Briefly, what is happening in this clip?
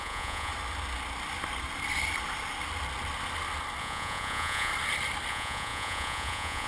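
Kart engine running continuously under racing load, heard from on board the kart with wind noise on the microphone.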